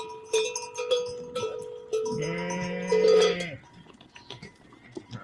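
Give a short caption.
Sheep and goats bleating several times.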